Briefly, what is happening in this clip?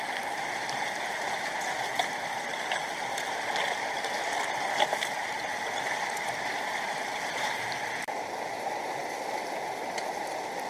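Steady rushing of a fast rocky river, mixed with water running through a small electric highbanker sluice, broken by a few brief sharp knocks.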